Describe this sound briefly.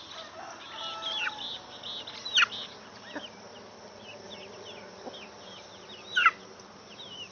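Wild birds calling at dawn: scattered sharp, quick downward chirps.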